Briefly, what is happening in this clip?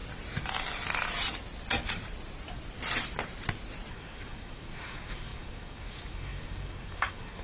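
Handling of a plastic CD jewel case and disc: a few sharp plastic clicks as the disc is pressed onto the case's hub, soft rustling of the paper booklet, and another click later on.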